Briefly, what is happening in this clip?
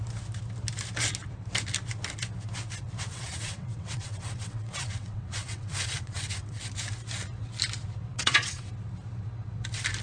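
Knife sawing back and forth through a baked bun, a run of short, irregular scraping strokes with paper rustling.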